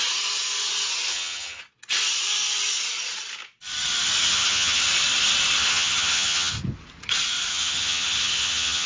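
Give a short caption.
Angle grinder driving a homemade chainsaw bar and chain at full speed, cutting into a tree trunk's bark and wood. It is a steady high whine that stops abruptly several times.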